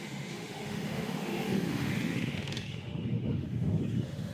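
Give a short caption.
Motorcycle running along a city street: a steady engine and road rumble from the moving bike, with other motorcycles in the traffic around it.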